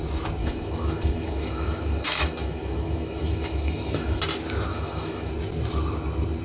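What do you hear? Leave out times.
Small metal parts of a gun lighter being set down one by one on a hard work surface.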